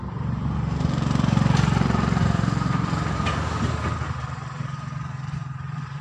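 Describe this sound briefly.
A motor vehicle passes.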